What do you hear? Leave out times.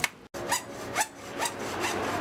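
A hand tool rasps through dried corn cob in quick repeated strokes, in several separate stretches.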